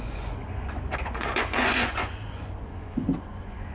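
Small metal parts clinking against a linear-rail carriage as a Zerk grease fitting is threaded in by hand with a small wrench. There is a quick cluster of ringing metallic clicks, a dull knock about three seconds in, and a few light clicks near the end.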